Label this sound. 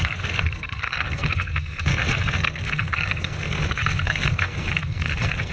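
jet engine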